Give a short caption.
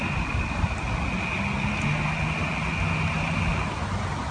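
GolfSkateCaddy electric golf scooter driving on wet asphalt: a faint steady high whine from its electric drive over a low hum.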